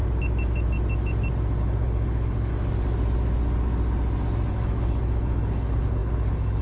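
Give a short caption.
Steady low hum of an engine running on board a fishing boat.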